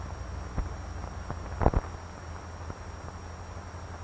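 Background noise of an old film soundtrack: steady hiss and low hum, with a few clicks and one louder crackle about two seconds in.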